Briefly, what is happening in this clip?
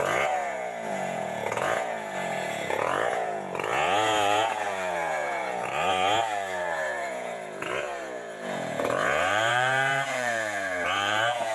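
Two-stroke chainsaw cutting the limbs off a felled bendo tree.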